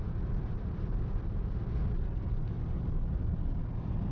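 Steady road and wind noise of a car cruising at motorway speed, heard from inside the cabin.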